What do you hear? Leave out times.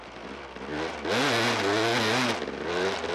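KTM 250 EXC two-stroke enduro motorcycle engine revving up and down under throttle as the bike is ridden, its pitch rising and falling.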